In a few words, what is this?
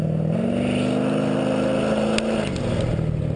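pickup truck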